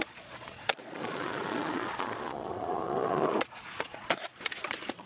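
Skateboard wheels rolling over asphalt, with a sharp clack about a second in. The rolling stops suddenly about three and a half seconds in and gives way to a run of clacks and knocks as the board and skater hit the pavement in a fall.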